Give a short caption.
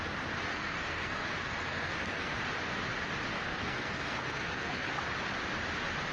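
A steady, even hiss of noise that does not change, with a few faint clicks scattered through it.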